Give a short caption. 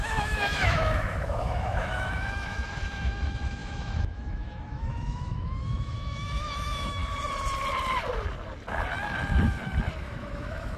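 Electric RC tunnel-hull boat running at speed on its de-tongued, sharpened propeller: a high motor whine that rises and falls in pitch with the throttle, with the hiss of the hull and spray. It comes loudest in four passes, its pitch dropping each time it goes by.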